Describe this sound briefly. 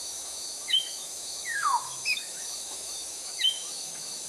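Forest soundscape: a steady high insect hum.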